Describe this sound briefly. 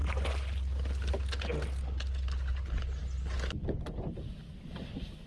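Wind rumbling on the microphone over water splashing and scattered knocks on a bass boat's deck while a hooked bass is landed.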